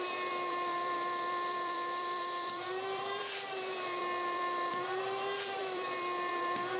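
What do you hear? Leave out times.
Wet/dry shop vac switched on.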